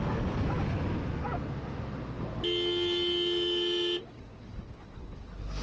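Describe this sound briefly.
A vehicle driving fast over desert sand, heard from inside the cabin as a loud steady rumble.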